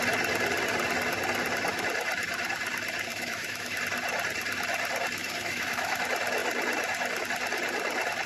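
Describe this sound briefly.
Metal lathe running steadily.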